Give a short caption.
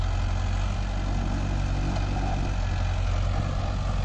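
Mahindra Arjun Novo 655 tractor's diesel engine running steadily while it works a mounted reversible mouldboard plough.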